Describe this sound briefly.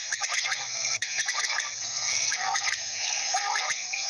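Quail calling, a rapid run of short repeated notes that goes on with hardly a pause.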